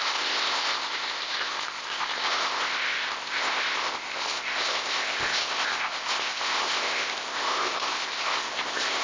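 Leaves and branches rustling and crackling unevenly as a person climbs up through the foliage into an orangutan's nest of bent-over leafy branches.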